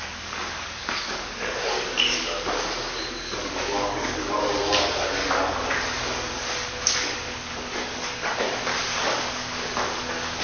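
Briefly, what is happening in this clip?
Footsteps and scattered knocks as people climb a stairwell, with low, indistinct voices and a steady low hum underneath.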